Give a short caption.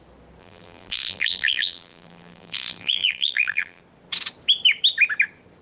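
Caged decoy bulbul calling to lure wild birds.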